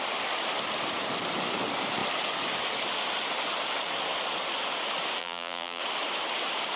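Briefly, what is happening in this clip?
Fast, shallow river running over a stony bed: the steady rush of riffles and small rapids.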